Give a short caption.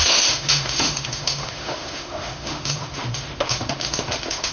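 Toy poodle's claws clicking and tapping on a hard floor as it moves about.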